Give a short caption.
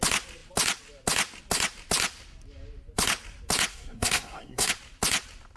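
.22 rimfire gun firing single shots in quick succession.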